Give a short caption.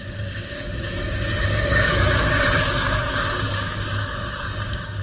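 Pickup truck driving past close by on a gravel road.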